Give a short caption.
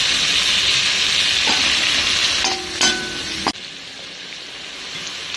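Onions and vegetables sizzling as they fry in oil in a metal wok, with a metal skimmer spoon clinking and scraping against the wok in clusters of sharp ringing strikes as it stirs. The sizzle changes level abruptly a few times.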